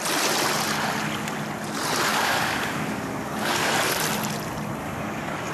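Water washing and splashing in slow surges, over the steady low hum of a boat engine running on the river.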